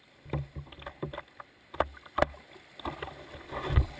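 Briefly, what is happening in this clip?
Kayak running through river rapids: water rushing and splashing against the hull and over the bow.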